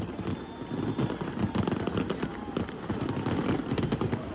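Fireworks going off in quick succession: a dense run of sharp bangs and crackles.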